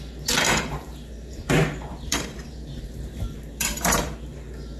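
Kitchen clatter: about five irregular knocks and clinks of utensils and dishes, the loudest a little under two seconds in.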